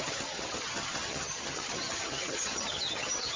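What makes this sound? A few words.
rain and birds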